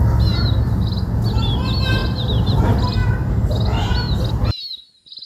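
Small hand trowel scraping and patting loose soil as it is levelled, with a bird chirping again and again in the background. The scraping stops abruptly about four and a half seconds in, leaving only the chirps.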